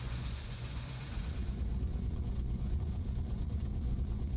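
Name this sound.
truck engine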